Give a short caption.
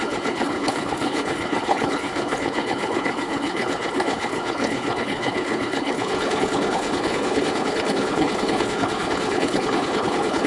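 Domestic sewing machine running fast for free-motion embroidery, its needle stitching densely back and forth through hooped fabric under a darning foot to fill in a petal.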